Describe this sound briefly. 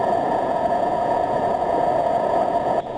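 Post-fire flash flood on a burn scar: muddy floodwater carrying debris rushes through a wooded gulch as a steady, churning noise.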